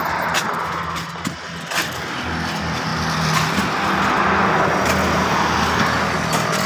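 Pickaxes and shovels knocking and scraping into hard dry soil and stones in scattered sharp strikes, over a steady motor-vehicle noise with a low engine hum that swells after a couple of seconds.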